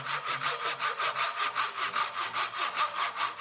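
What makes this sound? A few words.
power tool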